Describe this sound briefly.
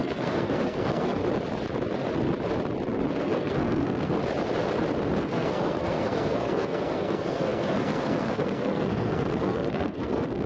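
Wind buffeting the camera's microphone: a steady, low rushing noise.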